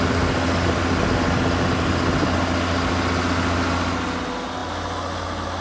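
John Deere 6830 tractor's six-cylinder diesel engine running steadily while pulling a plough, a constant low drone; it gets a little quieter about four and a half seconds in.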